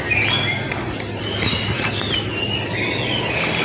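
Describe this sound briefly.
Wild birds chirping and calling in short, varied notes over steady low background noise.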